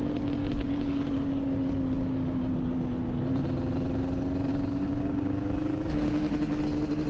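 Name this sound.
ATV engine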